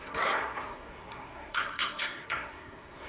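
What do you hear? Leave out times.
Metal clanks and knocks from a painted steel gate grille and its slide-bolt latch being handled, with a short metallic ring.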